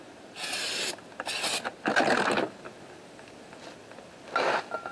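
Short hissing bursts from an aerosol can of brake cleaner sprayed onto a new brake rotor to strip its factory protective coating, several in a row with the loudest a little over two seconds in, mixed with light scraping and handling noise.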